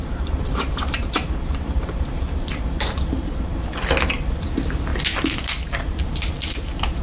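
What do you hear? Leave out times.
Close eating sounds: chewing.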